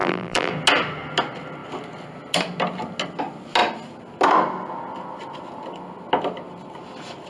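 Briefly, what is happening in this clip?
Hammer tapping a chisel driven into a glued wooden joint on an 1886 Steinway upright, working the piece loose.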